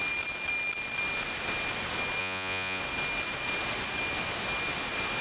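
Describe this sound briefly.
NOAA 19 weather satellite's APT signal through the radio receiver.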